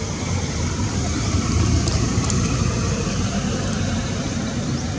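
Steady low outdoor rumble, a little louder about two seconds in, with a few faint high chirps.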